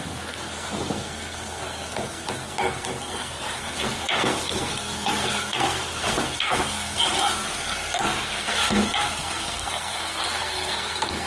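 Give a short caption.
A serving spoon stirring and scraping diced chayote and vegetables around a metal pot, in irregular strokes, over a steady sizzle of frying.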